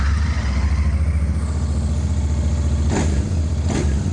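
Royal Enfield Bear 650's 648 cc parallel-twin engine started on the button: a brief starter whir, then it catches at once and settles into a steady idle, heard through its single exhaust.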